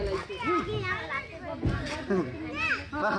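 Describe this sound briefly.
Children and adults talking and calling out, with high-pitched children's voices.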